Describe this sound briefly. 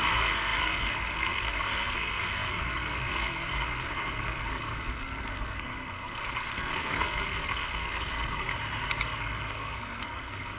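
Yamaha dirt bike engine running under load over a rough dirt trail, with wind hiss on the microphone.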